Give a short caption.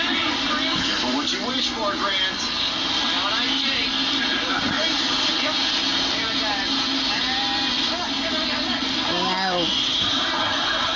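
A television playing quietly in the background: faint, continuous speech from a TV programme over a steady hiss.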